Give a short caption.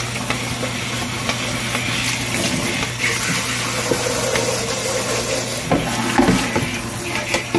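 Kitchen faucet running steadily into a sink while a plastic chick waterer jar and its base are scrubbed and rinsed under the stream, with a few sharp knocks of the plastic parts.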